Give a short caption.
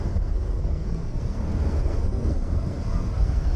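Boeing 767 freighter's jet engines at takeoff thrust during the takeoff roll, a steady roar with a high hiss, mixed with heavy wind buffeting on the microphone.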